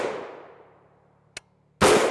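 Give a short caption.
A 7.5-inch-barrelled AR-15 firing 5.56 NATO M193 55-grain FMJ rounds.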